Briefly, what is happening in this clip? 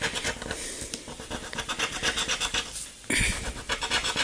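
Edge of a plastic casino chip scraping the latex coating off a scratch-off lottery ticket in quick, light back-and-forth strokes.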